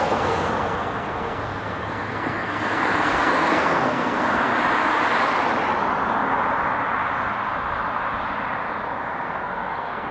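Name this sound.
passing cars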